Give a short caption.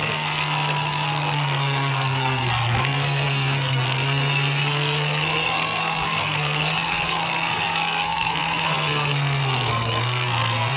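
RC swamp buggy's 3900 kV inrunner brushless motor, geared 3.6:1 to a 9x9 propeller and run on a 4S LiPo, running hard as a loud droning whine.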